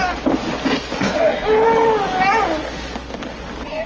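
Newborn baby crying in short wails that bend up and down in pitch.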